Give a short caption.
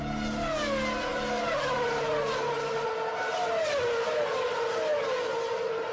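High-pitched vehicle engine whine.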